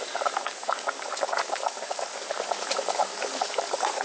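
Broth with chopped greens at a rolling boil in an electric pot: a steady bubbling with many small, irregular pops.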